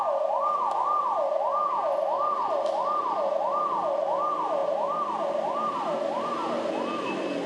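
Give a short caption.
Recorded emergency-vehicle siren played over a sound system.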